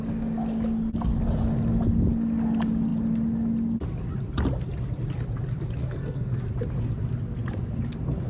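A fishing kayak's drive running with a steady hum that drops to a lower hum about three and a half seconds in as the boat slows alongside a wooden dock. Wind on the microphone throughout, with a few light knocks.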